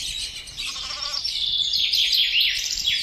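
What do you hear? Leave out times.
Dense chorus of songbirds chirping continuously.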